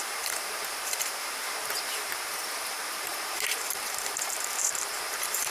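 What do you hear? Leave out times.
Scattered light clicks and taps from a fine paintbrush and fingers handling a plastic 1/35 scale tank model, over a steady hiss.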